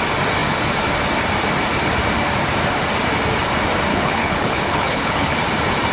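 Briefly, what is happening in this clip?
KiHa 40-series diesel railcar idling at a standstill: a steady, even engine rumble and hum with a thin high tone running through it, unchanging throughout.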